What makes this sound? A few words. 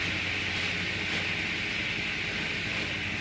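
saw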